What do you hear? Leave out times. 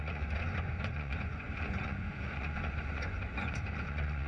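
Dirt-track race car's engine running steadily, heard up close from the car itself, with small rises and falls in pitch.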